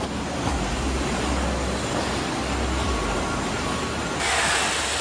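Car assembly plant floor noise: a steady rumble and hum of machinery along the line, with a short burst of hiss about four and a half seconds in.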